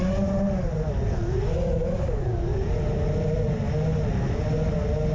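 FPV racing quadcopter's motors and propellers whining. The pitch sweeps sharply up at the start, then keeps rising and falling as the throttle is worked through low passes.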